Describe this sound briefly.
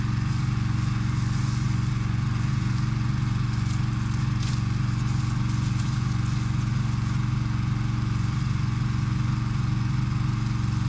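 Engine on a firefighting tracked dump crawler rig running steadily at constant speed while its pump drives water out through a fire hose, with a steady hiss above the engine hum.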